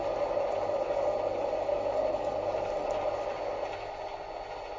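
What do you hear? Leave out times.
Mini lathe running with a steady whine from its motor and gearing while it turns an aluminium bar.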